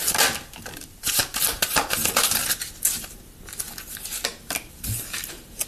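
Oracle cards being pulled from a deck and laid down one by one on a wooden table: a sharp card slap about half a second in, then several lighter taps and slides of card over the next couple of seconds, sparser toward the end.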